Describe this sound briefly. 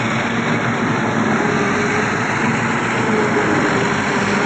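Tractor engine running steadily under load while driving a side-mounted silage cutter that chops maize stalks fed in by hand. The result is a dense, constant machine drone with a low hum that wavers in pitch.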